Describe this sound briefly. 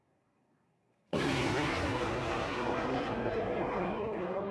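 M270 Multiple Launch Rocket System firing a rocket.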